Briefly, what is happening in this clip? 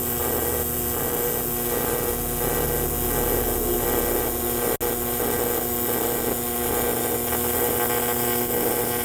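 AC TIG welding arc from a Sanjoe TIG200P AC/DC welder on 2 mm aluminium sheet, at 100 A with 120 Hz AC frequency and 35% cleaning balance.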